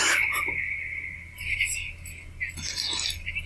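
A man's short breathy laugh right at the start, then near-quiet room tone with a faint steady hiss and a couple of tiny ticks.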